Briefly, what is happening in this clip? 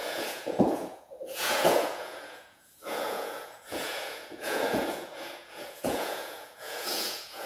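A man breathing hard through the nose and mouth from the exertion of burpees and squats.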